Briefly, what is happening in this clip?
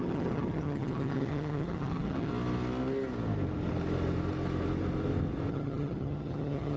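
Honda ATC three-wheeler engine pulling away and accelerating.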